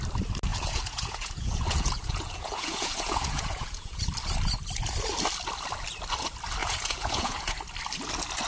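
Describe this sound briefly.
Shallow muddy water sloshing and trickling as hands grope through the flooded paddy mud.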